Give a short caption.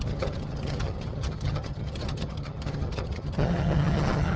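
Heavy rain pelting a car's windshield and roof, heard from inside the car, with many sharp individual drop hits.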